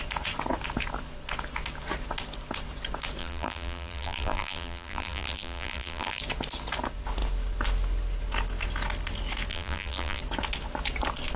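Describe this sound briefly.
A kitten chewing and biting chunks of raw meat: a dense, continuous run of small clicks and crunches.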